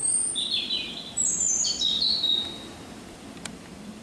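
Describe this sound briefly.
A songbird singing.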